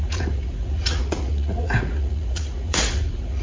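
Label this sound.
clicks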